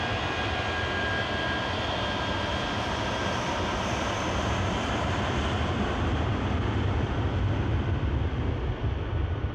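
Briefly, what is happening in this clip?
Airbus A320's twin IAE V2500 jet engines spooling up for take-off.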